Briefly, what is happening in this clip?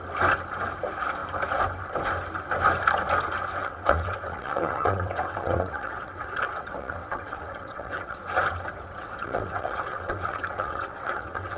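Water rushing and splashing along the hull of a 470 sailing dinghy under way, with frequent short slaps of water against the boat and some wind.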